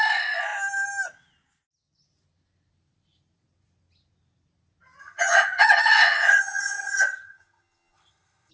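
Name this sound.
rooster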